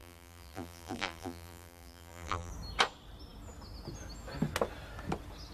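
A few light clicks and knocks, then outdoor background with a house door opening and footsteps stepping out, plus faint high chirps.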